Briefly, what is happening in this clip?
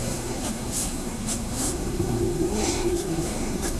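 Felt-tip fineliner pen drawing short strokes on paper: a string of faint, brief scratches at irregular intervals.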